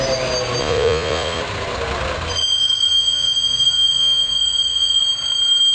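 Škoda 15Tr articulated trolleybus passing and pulling away: a motor whine falling in pitch with low running rumble. About two and a half seconds in, the rumble drops away and a steady high-pitched whistle takes over.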